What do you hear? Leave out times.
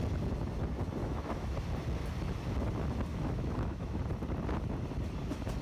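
Wind buffeting the microphone held out of a moving passenger train's open doorway, over the steady rumble of the train running along the track.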